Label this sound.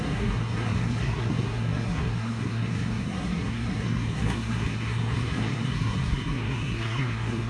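lawn mower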